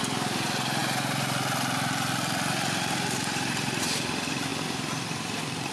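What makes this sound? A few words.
vehicle engine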